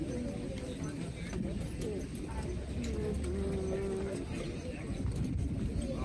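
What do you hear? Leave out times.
Draft horses' hooves stamping on the dirt track under the faint chatter of spectators' voices.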